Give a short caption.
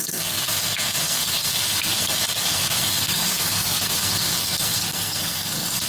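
Potato slices sizzling as they shallow-fry in hot oil in a nonstick pan, with a spatula turning them now and then.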